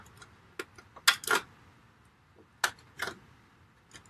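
A small clear acetate treat box being folded and pressed together by hand: about six sharp plastic clicks and crackles, spaced irregularly, the loudest a little over a second in.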